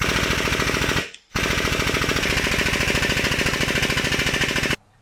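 MIG welder arc crackling in two runs, a short burst of about a second and then a longer one of about three and a half seconds, after a couple of brief sputters at the strike; it cuts off sharply.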